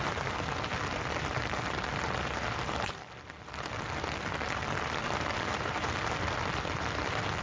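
A golf club, a driver, strikes a ball off the tee with one sharp crack about two and a half seconds in, over a steady hiss of rain.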